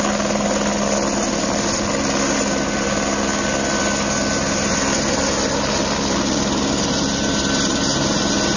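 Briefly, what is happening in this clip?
Helicopter hovering low overhead with a steady, loud rotor and engine noise while it lifts a small tractor on a long sling line.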